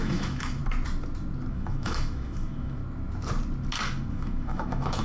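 Hands handling and opening a cardboard hockey-card pack box, with a few scattered sharp clicks and light rustles.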